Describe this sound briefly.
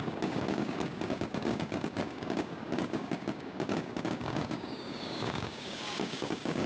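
Fireworks barrage.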